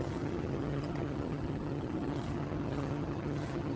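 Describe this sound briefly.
A motor vehicle's engine running steadily.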